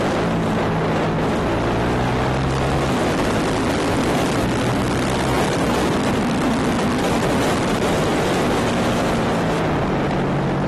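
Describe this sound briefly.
Husqvarna Vitpilen 701's single-cylinder engine running under way, its revs stepping up and down several times, with wind rush over the microphone. The recording is very loud throughout.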